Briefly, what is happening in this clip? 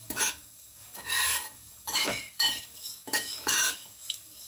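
A metal fork scraping and tapping against a bowl of breadcrumbs in many short strokes as a chicken piece is coated.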